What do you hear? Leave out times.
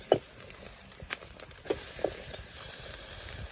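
A knife cutting into grilled jerk chicken on a metal tray: a handful of faint, scattered clinks and scrapes, some with a brief ring.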